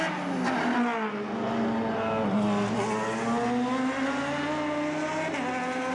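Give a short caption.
Track cars at full throttle passing by on a race circuit.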